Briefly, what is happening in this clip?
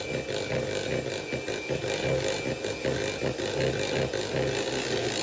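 Betty Crocker electric hand mixer running steadily, its beaters churning through cake batter. It is kind of loud.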